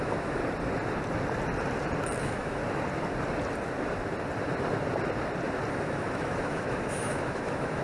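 Steady rush of river water lapping against a rocky bank, with two brief high chirps about two and six and a half seconds in.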